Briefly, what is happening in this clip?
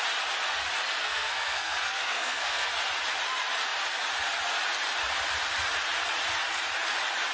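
A congregation clapping together in steady, unbroken applause.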